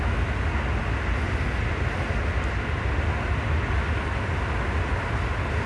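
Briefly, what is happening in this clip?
JR 211-series electric train running through a tunnel, heard from inside the cab: a steady, loud low rumble of wheels on rail and running gear.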